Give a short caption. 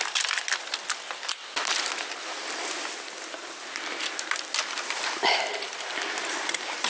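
Rose-hip bush branches rustling and small twigs and stems crackling and snapping as rose hips are picked by hand: an irregular run of small clicks and crackles.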